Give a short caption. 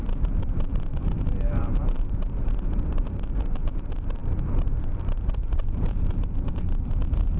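Car driving in traffic, heard from a dashcam inside the cabin: a loud, steady low rumble of road and engine noise with some wind noise.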